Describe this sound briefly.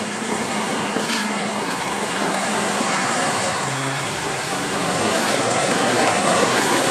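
Jeep Grand Cherokee ZJ's engine working under load as it crawls up a steep, rocky trail, its pitch rising and falling with the throttle. It grows louder as the Jeep climbs closer.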